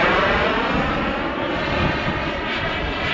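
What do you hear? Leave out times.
Radio-controlled model airplane's engine flying past.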